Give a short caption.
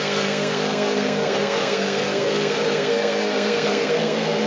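Supercharged big-block Chevy V8 in a Ford F-100 pickup held at steady high revs through a burnout, spinning the rear tyres, with a rushing noise over the engine.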